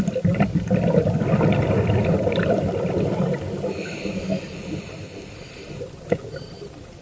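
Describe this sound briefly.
Scuba diver breathing underwater through a regulator.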